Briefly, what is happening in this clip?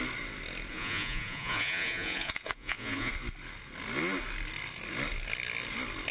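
Motocross dirt bike engine heard close up from the rider's helmet, revving up and falling away again and again as the bike accelerates, shifts and backs off over the track, under a steady rushing noise.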